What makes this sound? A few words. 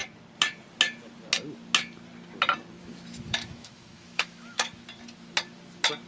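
hammer on anvil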